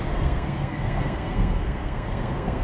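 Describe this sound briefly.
Steady rumble of city street traffic.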